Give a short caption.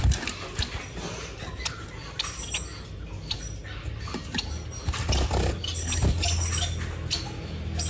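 Small cage finches at the nest giving short, high chirps again and again, with scattered sharp taps and knocks as the birds hop and land on the plastic nest box.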